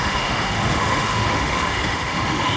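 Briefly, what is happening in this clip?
Yamaha R15 motorcycle on the move over a wet road: a steady rush of wind and tyre noise over the running single-cylinder engine.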